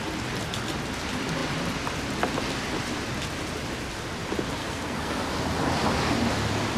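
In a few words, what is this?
rain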